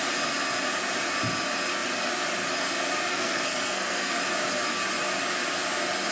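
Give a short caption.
Shop vacuum running steadily as dust extraction for an electric sander.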